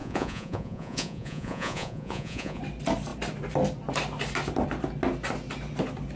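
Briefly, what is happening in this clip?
Slime of glue and shaving cream being stirred in cups: a plastic spoon scraping and tapping in a foam cup, with wet squelching and irregular clicks.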